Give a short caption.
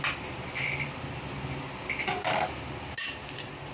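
Metal spoon clinking against a glass baking dish while chopped chicken sisig is stirred.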